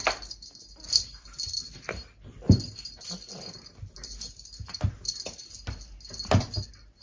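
A cat wand toy being flicked about while a kitten bats at it: irregular rattles, light jingling and knocks, the loudest knock about two and a half seconds in.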